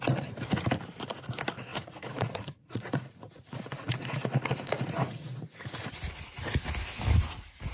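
Cardboard box and packaging handled on a wooden table: irregular taps and clicks of cardboard flaps and a plastic tray. From about six seconds in, a steadier rustle and crinkle of tissue-paper wrapping being pulled open.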